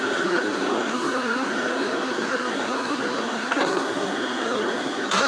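R179 subway car running along elevated track, heard from inside the rear car: a steady rumble and hiss of wheels and ventilation, with a faint whine that fades away. A couple of light clicks come about three and a half seconds in, and a sharp clack near the end.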